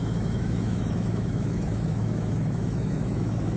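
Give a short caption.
Helicopter running on the ground with its rotor turning: a steady, loud drone with a thin high whine above it.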